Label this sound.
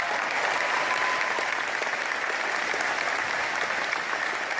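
audience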